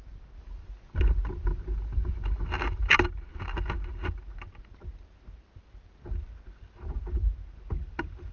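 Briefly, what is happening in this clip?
A canoe being paddled: uneven splashing paddle strokes and water washing against the hull, with sharp knocks now and then.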